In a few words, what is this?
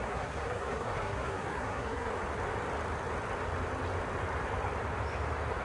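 ambient noise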